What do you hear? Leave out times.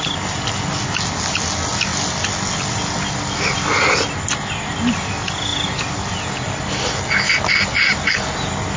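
A person eating cooked snails.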